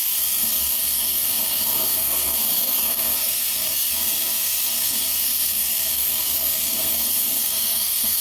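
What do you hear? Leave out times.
Oxy-fuel welding torch burning with a steady hiss as it tack-welds a drill chuck onto a motor shaft.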